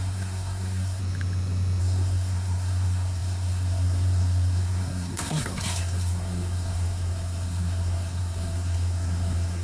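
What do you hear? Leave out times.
A steady low drone runs throughout.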